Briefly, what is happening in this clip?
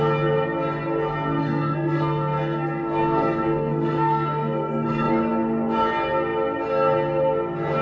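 Church bells pealing.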